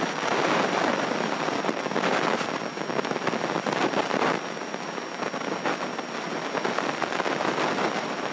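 Steady cabin noise of a Grumman light airplane in cruise: engine and rushing airflow, with faint crackling throughout.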